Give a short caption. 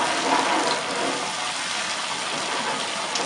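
Beaten egg sizzling in a nonstick frying pan while wooden chopsticks stir and swirl it.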